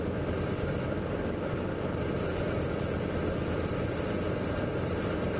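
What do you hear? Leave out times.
Guimbal Cabri G2 helicopter's four-cylinder Lycoming piston engine and rotors running in a steady drone, with no change in pitch or level.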